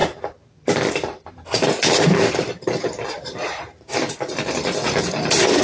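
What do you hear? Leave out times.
Lego spinning tops being handled, spun and knocking together.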